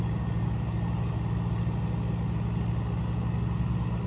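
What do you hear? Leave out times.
Al-Ghazi tractor's diesel engine running hard at a steady speed under heavy load, hauling a fully loaded sugarcane trolley: a loud, even drone with a fast, regular firing pulse.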